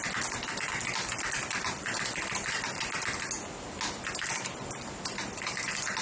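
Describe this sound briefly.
Continuous typing on a custom mechanical keyboard with modded Orange Alps switches fitted with SKCL yellow stems, PBT keycaps, a brass plate and an aluminium case: a dense run of key clicks with a few short pauses.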